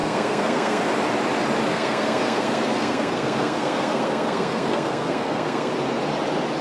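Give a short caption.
Surf and wind noise with the drone of boat engines running.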